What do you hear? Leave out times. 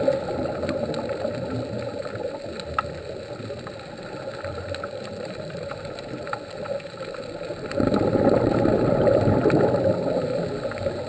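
Underwater scuba regulator breathing.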